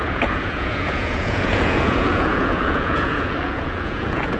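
A car driving past close by on a paved street: its engine and tyre noise swell, are loudest about two seconds in, then fade, over a steady hum of street traffic.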